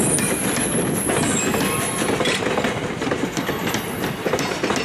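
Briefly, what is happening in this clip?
Passenger coaches of a steam-hauled train rolling past, their wheels clacking over the rail joints.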